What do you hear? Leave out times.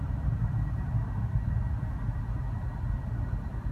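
Distant Falcon 9 rocket's engine noise heard from miles away as a steady low rumble.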